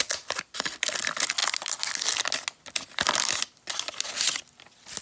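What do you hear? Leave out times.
A 1989 Donruss wax-paper card pack being torn open and crinkled by hand.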